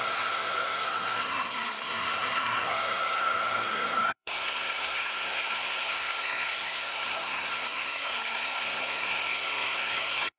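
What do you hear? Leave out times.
Hand-held electric carving power tools running continuously with a steady, slightly wavering high whine as they cut and grind into wood.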